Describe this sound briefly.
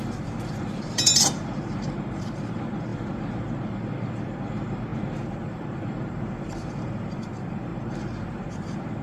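Knife blade clinking and scraping against stainless-steel tart rings as excess pastry is trimmed.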